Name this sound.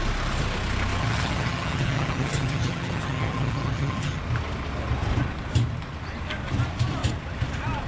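truck engine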